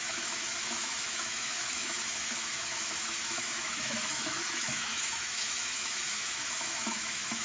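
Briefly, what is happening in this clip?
A steady, even hiss with no rhythm, and faint voices murmuring under it.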